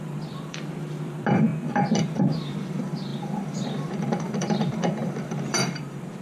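Metal clinks and knocks of a cross wheel brace being fitted onto and turned on alloy wheel nuts, with loosened nuts set down on a concrete floor. A cluster of loud knocks comes about one to two seconds in and a single sharp clink about five seconds in, with lighter clicks between.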